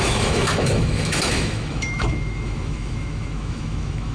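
Passenger doors of a Kawasaki-CRRC Sifang C151A MRT car sliding shut with several hard knocks in the first two and a half seconds, over the train's steady low hum. A thin steady tone follows about two seconds in. The doors of this car are known for closing violently.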